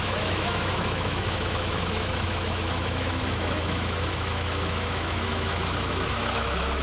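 Cessna 152's four-cylinder Lycoming engine and propeller running steadily at low power, a loud, even drone heard from inside the cockpit while the aeroplane moves on the ground.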